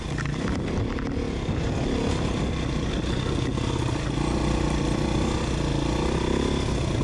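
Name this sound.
dirt bike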